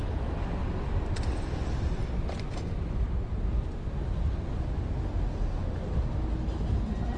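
Street traffic noise heard from a bicycle riding through slow city traffic: a steady low rumble, with a few faint clicks about one and a half to two and a half seconds in.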